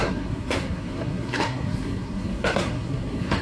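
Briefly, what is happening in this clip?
Wooden chess pieces being set down on the board and chess clock buttons being pressed during a blitz game. About a dozen sharp clicks and knocks come in quick succession.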